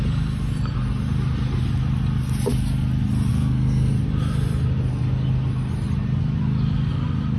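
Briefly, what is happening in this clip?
A steady low mechanical hum.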